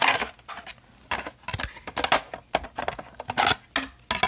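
A run of short plastic clicks and taps from a DVD disc being handled at a portable DVD player with its disc compartment open for loading.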